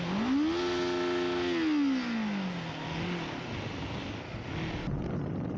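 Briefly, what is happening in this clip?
Motorcycle engines running under way in traffic, heard from on the bikes with road and wind noise, in several clips joined by abrupt cuts.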